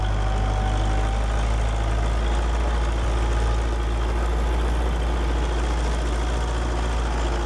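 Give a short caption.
Belarus tractor's diesel engine running steadily under load as it pulls a mounted plough through the soil, heard close up.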